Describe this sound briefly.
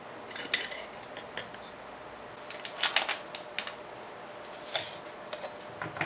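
Making instant coffee by hand: a metal spoon scooping instant coffee granules from a glass jar, with scattered sharp clicks, clinks and short scrapes of spoon against glass.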